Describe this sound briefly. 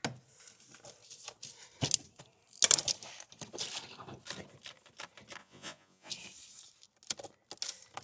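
Metal hand tools clinking, clicking and rattling as a socket wrench works on the starter's mounting bolts.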